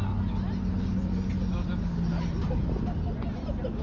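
Diesel engine of a BearCat armored police truck idling with a low, steady hum, described as quiet, under people talking nearby.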